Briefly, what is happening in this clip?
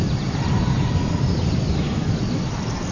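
Layered wilderness ambience.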